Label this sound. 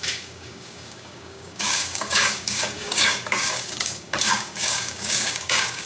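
stirring spices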